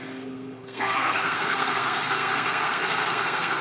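Ford 6.0L Power Stroke V8 diesel being cranked over by its starter, starting about a second in and continuing steadily. Injection control pressure (ICP) in the high-pressure oil system is still building after the injection pressure regulator (IPR) was replaced to cure a low-ICP crank no-start.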